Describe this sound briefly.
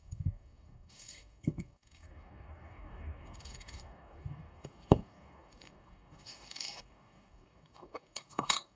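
Knife cutting raw peeled potatoes into wedges held in the hand, with crisp slicing strokes at irregular intervals and the pieces dropping into a ceramic bowl with light clinks and knocks.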